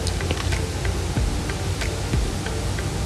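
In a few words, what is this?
clicks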